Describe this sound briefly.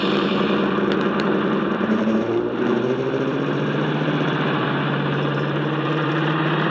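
Sound-fitted model Class 55 Deltic diesel locomotive: the DCC sound decoder's recorded Deltic engine sound, played through the loco's speakers, running steadily.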